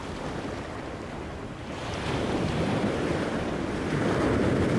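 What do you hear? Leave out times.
Ocean surf: waves rolling in and washing back.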